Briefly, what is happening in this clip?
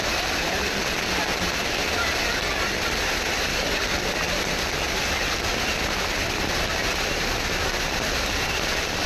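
Steady rain pouring onto a wet road and trees: a continuous, even hiss.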